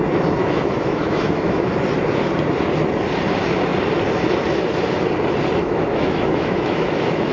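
Propane burner firing into an aircrete furnace: the gas flame lights right at the start and then burns with a steady, even low rush. The flame is swirling around the furnace bore with the crucible out.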